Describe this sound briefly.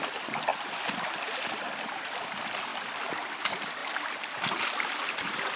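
A shallow creek flowing, a steady rushing and trickling of water.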